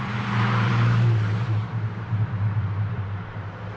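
A low, steady engine-like rumble with a rush of noise that swells about a second in and then fades away, like a motor vehicle passing.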